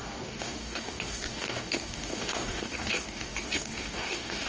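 Close-miked chewing of a mouthful of fried sushi roll, with irregular sharp crackles and clicks from the mouth.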